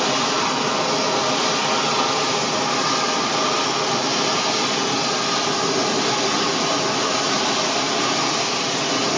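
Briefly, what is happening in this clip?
Airbus A350-900's Rolls-Royce Trent XWB turbofan engines running at taxi power: a loud, steady jet whine of several held tones over a broad hiss.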